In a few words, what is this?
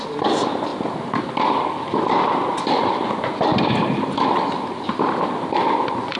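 tennis ball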